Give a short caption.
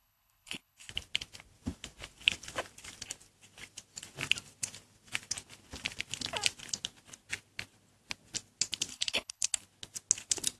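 Newborn puppies wriggling and mouthing each other on a towel: a fast, irregular run of small clicks and rustles.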